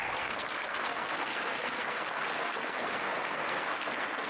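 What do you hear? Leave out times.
Audience applauding: dense, steady clapping from many hands that carries on unchanged throughout.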